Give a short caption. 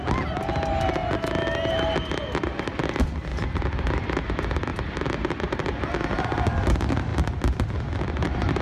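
Aerial fireworks display: a dense, continuous barrage of shell bursts, with bangs and crackling overlapping one another.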